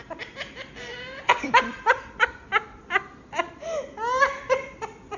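A woman laughing: a long run of short 'ha' pulses, about three a second, starting about a second in.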